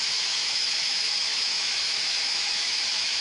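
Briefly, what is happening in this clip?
Band sawmill running steadily with its blade cutting through a mahogany log: a loud, even, hissing machine noise.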